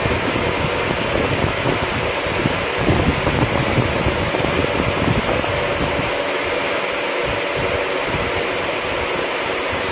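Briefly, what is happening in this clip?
A fan running with a steady whir, with faint rustling from hands working through thick coily hair.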